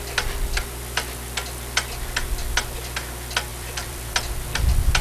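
Jauch J77 grandfather clock movement's escapement ticking in a steady tick-tock, evenly spaced ticks a little over two a second: the clock is now in beat after the beat adjustment on the pendulum leader. A low rumble comes near the end.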